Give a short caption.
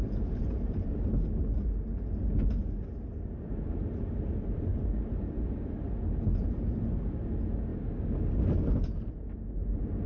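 Car driving on a sealed road, heard from inside the cabin: a steady low engine and tyre rumble, with a few short knocks.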